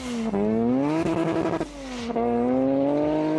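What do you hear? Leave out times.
Honda VTEC engine of a Rotrex-supercharged Mini Cooper accelerating hard, loud inside the cabin, with heavy drivetrain and road noise.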